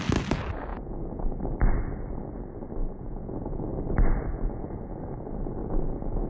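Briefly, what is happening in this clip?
Fireworks display: a rapid run of sharp bangs and crackling from bursting shells.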